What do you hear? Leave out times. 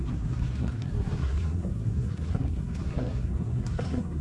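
Sounds of a Hobie Outback kayak on the water: a steady low wind rumble on the microphone, with scattered light knocks and clicks on the hull.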